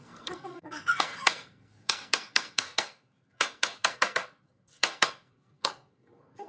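Hammer striking pallet wood: a quick run of about fifteen sharp blows in groups of several, with short pauses between the groups.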